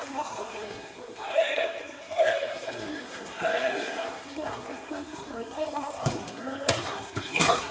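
Footballs being kicked and bouncing on artificial turf in a large covered hall: scattered sharp thuds that ring briefly, the loudest few near the end, over children's voices.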